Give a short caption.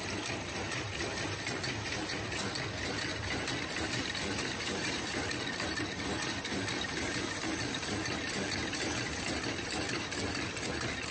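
Screw-making machine running steadily, its feed levers and cutting mechanism making a rapid, continuous metallic clatter.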